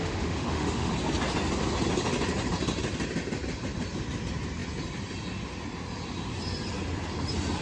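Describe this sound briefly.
Freight cars of a long CSX train rolling past at track speed.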